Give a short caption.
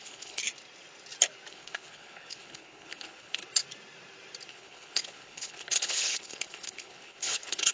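Makita cordless drill driving screws into softwood timber, running briefly several times.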